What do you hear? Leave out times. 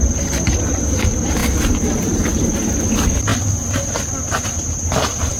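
Insects, crickets or cicadas, trilling as one steady high-pitched buzz, with scattered light knocks and rustles over it.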